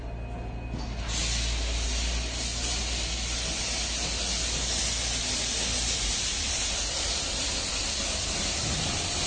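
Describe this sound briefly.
Touchless automatic car wash machine: a low motor hum.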